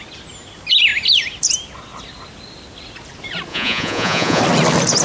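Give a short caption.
Small birds chirping in short, scattered calls over a soft background hiss.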